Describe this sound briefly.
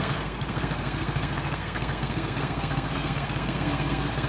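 1948 Royal Enfield J2's single-cylinder engine running as the motorcycle is ridden at low speed, with a steady engine note.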